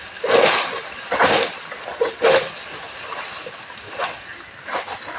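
Steady high-pitched drone of insects, with short rasping sounds at irregular intervals, roughly one a second.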